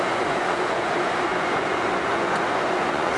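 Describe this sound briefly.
MTR M-Train electric multiple unit running into an underground station platform.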